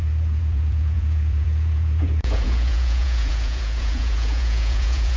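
Rain pelting the boat's pilothouse roof and windows in a night storm, a dense hiss over a heavy low rumble of wind, which starts after a brief cut about halfway through. Before the cut there is only a steady low rumble.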